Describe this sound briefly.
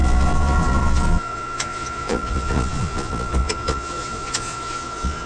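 Helicopter on the ground.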